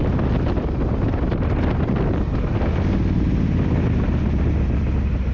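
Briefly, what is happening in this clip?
Heavy wind noise on the camera microphone at road speed, over the low, steady run of the Kawasaki VN1600 Mean Streak's V-twin engine.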